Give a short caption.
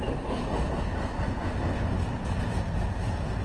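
Double-stack intermodal freight train cars rolling past at close range.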